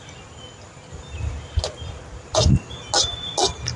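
Metal fork clinking against a black metal pan four times in the second half, the last two with a short ring, as chicken tenders are pushed down into the stock.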